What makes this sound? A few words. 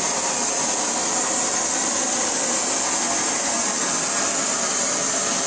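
hiss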